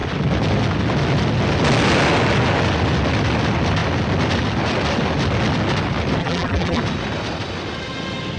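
Dense battle noise: a continuous low rumble of explosions with many sharp cracks of gunfire layered over it, easing slightly near the end.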